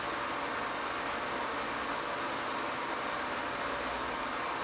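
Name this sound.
vacuum cleaner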